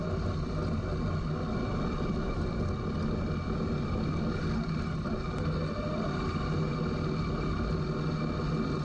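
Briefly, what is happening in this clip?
Hero Xpulse 200's single-cylinder engine running steadily as the motorcycle rides over a rocky dirt trail, picked up close by a camera mounted on the bike near the front wheel.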